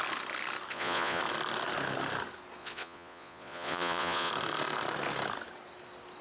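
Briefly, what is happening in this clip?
Handheld orbital car polisher running with a bonnet pad, buffing dried polishing compound off a painted bumper.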